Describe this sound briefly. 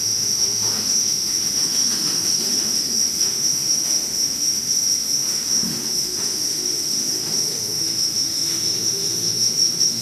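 Crickets chirping continuously, a steady high-pitched trill with no pauses.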